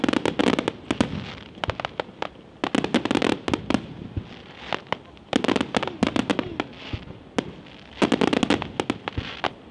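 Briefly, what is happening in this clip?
Fireworks display: fan-shaped volleys of fireworks fired from ground level.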